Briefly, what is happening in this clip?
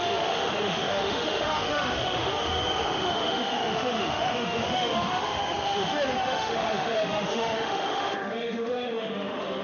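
Boxing crowd shouting and cheering, many voices at once in a continuous din.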